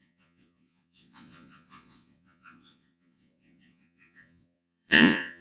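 Rapid light ticking of a hand-held kitchen utensil worked over a bowl as oat flour is shaken into it, the ticks growing denser about a second in. Just before the end, one loud knock.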